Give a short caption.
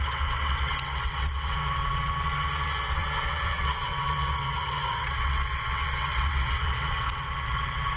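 Open-cockpit track car's engine running at speed, its pitch rising and falling with the revs, under heavy wind buffeting on the onboard microphone.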